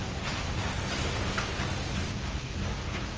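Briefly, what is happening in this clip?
Loaded coal gondolas rolling steadily past under a coal sprayer, the water spray hissing onto the coal loads.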